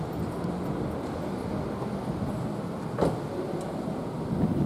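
Street traffic with a Manyo Line tram approaching on street-running rails, its rumble growing louder near the end. A single sharp click sounds about three seconds in.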